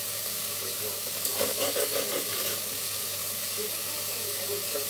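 Steady sizzling of chicken, garlic and sherry frying in a pan, with a short patch of louder knocking about one and a half seconds in.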